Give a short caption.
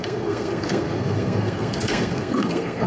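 Historic electric streetcar running along its track: a steady rumble with rattles and clicks from the wheels and car body.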